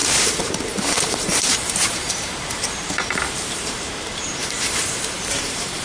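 A rake scraping and rustling through dry wood shavings on bare ground, several strokes in the first two seconds. A few light clinks follow about three seconds in, then it goes quieter.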